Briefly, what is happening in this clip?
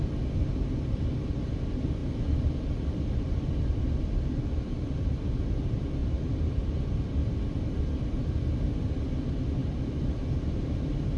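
Steady low rumble of road and engine noise inside the cabin of a Mercedes-Benz cruising along a highway.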